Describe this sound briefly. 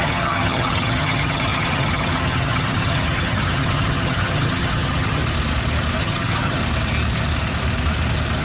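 Antique engines idling and running slowly and steadily: a vintage tractor, and a 1913 International Auto Buggy chugging past, with voices in the background.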